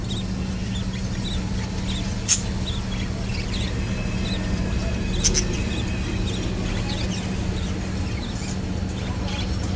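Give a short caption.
Young budgerigar chicks peeping.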